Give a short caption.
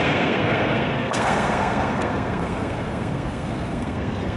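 A ceremonial honor guard's drill strike.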